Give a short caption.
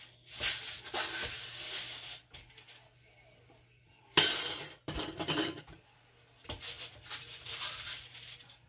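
Dry beans scooped with a metal measuring cup and poured through a stainless steel funnel into glass canning jars: bursts of rattling beans on metal and glass, with clinks of the cup on the funnel, repeated several times with short pauses.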